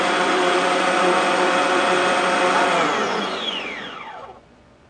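Margaritaville frozen concoction maker running steadily with a loud whir, then switching off about three seconds in and spinning down, its pitch falling away over a second and a half: the end of its automatic one-button cycle.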